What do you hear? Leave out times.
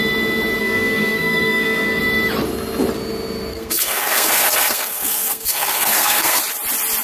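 CNC plasma cutter cutting 14 gauge steel sheet: the torch's loud, even hiss starts and stops several times.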